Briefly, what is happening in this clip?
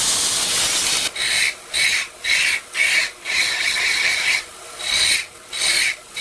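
A small lathe turning a square beech blank round.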